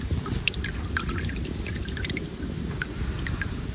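Water dripping and trickling from a net fish trap as it is lifted out of the sea, scattered drops falling back onto the water surface over a low rumble.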